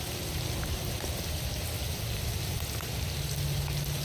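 Food frying in hot oil in a heavy pan, a steady sizzle with a few sharp pops, the loudest about three seconds in.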